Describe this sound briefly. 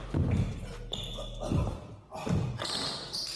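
Basketball being dribbled on an indoor court floor.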